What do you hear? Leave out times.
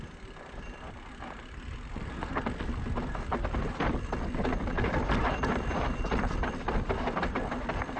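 Mountain bike riding fast down a dirt trail: tyres crunching over the dirt and the bike rattling in quick clicks, under wind rushing over the camera microphone.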